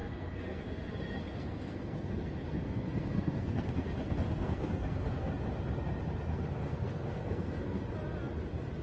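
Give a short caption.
A CSX mixed freight train's cars, covered hoppers among them, rolling past on the rails: a steady rumble and clatter of steel wheels on the track that swells and eases a little as the cars go by.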